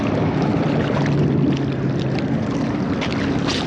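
A boat motor running with a steady low hum over wind and water noise. Two sharp clicks come near the end.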